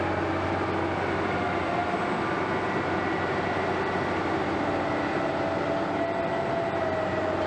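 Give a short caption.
Heavy construction machinery running continuously.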